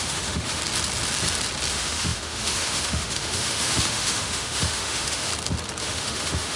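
Heavy rain on a moving car, with a steady hiss from rain and wet road. A short, low thump comes a little more often than once a second.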